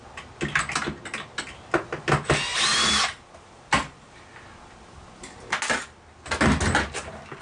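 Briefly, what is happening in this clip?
Cordless drill-driver run in about half a dozen short bursts, its motor whine rising in pitch as it spins up each time, backing out screws while the old inverter system is taken apart. Small clicks of handling come between the bursts.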